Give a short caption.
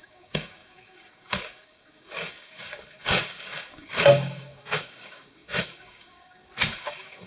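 Steady high-pitched drone of forest insects.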